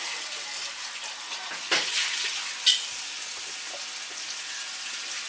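Kitchen tap running steadily into a sink while utensils are washed, with two sharp clatters of dishes or utensils about a second apart, the second the loudest.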